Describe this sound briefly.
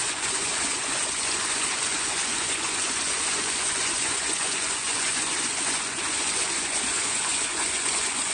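Decorative fountain running steadily: water pouring down a wall-like water curtain and a row of small foaming jets splashing, a continuous even rush of water.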